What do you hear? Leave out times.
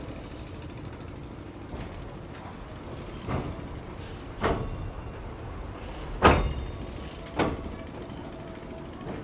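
Passenger train running over a steel rail bridge, heard from an open coach door: a steady rumble and hum, with irregular sharp clanks of the wheels over rail joints.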